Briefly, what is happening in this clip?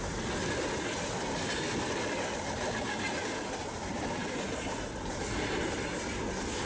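Container flatcars of a freight train rolling past close by: steady noise of steel wheels on the rails, with repeated clicks as the wheelsets pass over the track.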